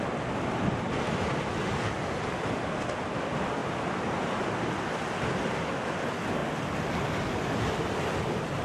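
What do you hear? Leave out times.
Ocean surf breaking and washing up a sandy beach: a steady, continuous rush of waves.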